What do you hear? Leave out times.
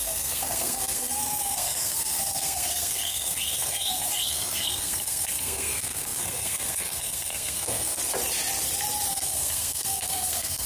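Gram-flour-battered jack leaves deep-frying in a pan of hot oil, a steady low sizzle.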